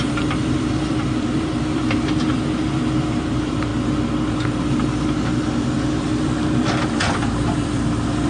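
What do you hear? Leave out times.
JCB 3DX backhoe loader's diesel engine running steadily as the backhoe works, with a few short sharp clanks scattered through.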